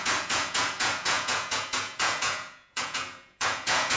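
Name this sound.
hammer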